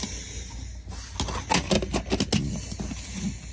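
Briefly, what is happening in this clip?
Hard plastic CD jewel case being handled: scattered sharp plastic clicks and knocks in small clusters, with paper rustling as the booklet is taken out of the case.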